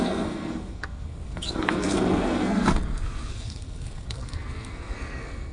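Sliding glass door rolling along its track as it is pushed open, then rolling again about one and a half seconds in and stopping with a sharp bump.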